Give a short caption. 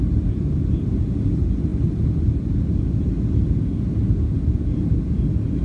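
Steady low rumble inside the cabin of a Boeing 737-700 climbing out after takeoff: its CFM56-7B jet engines and the rush of air over the fuselage, unchanging in level.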